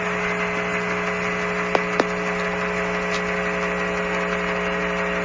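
Steady hiss and hum of the Apollo air-to-ground radio channel with no one talking, broken by two sharp clicks a fraction of a second apart about one and a half seconds in.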